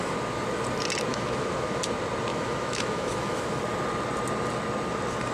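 Steady hiss of a workbench fan with a faint constant tone, and a few faint light clicks as an iPhone's screen flex cable is handled and lined up on its board connector.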